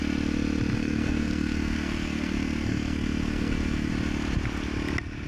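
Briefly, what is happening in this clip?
Dirt bike engine running steadily at cruising speed on the road.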